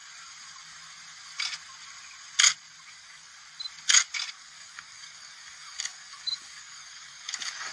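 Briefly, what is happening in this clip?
Sharp short clicks at uneven intervals, about ten of them, over a steady hiss.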